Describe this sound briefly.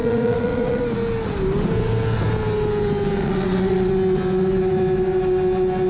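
Kawasaki ZX-6R inline-four race engine at high revs, heard onboard with wind rushing past.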